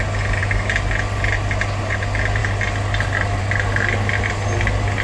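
Nasan Supa Lite Max phone-screen refurbishing machine running mid-cycle: a steady low hum with a fast, uneven rattling over it.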